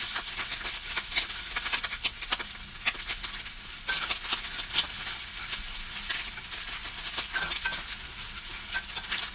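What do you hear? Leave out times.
Sliced bacon sizzling and crackling in its fat in a nonstick frying pan, with the light taps and scrapes of wooden chopsticks turning the pieces.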